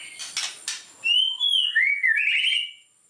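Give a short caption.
White-rumped shama singing loudly.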